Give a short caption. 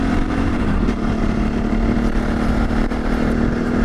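CSC RX4 motorcycle engine accelerating through the gears.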